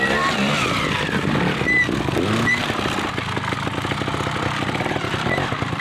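Trials motorcycle engine running steadily as the bike is ridden slowly over rough ground.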